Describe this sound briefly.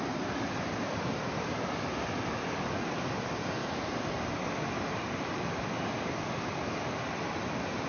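Mountain stream cascading over rocks: a loud, steady rush of water.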